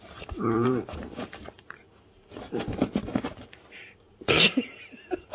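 Small dog grumbling and whining in wavering, pitched sounds, with a sharp louder burst about four and a half seconds in, followed by a few short clicks.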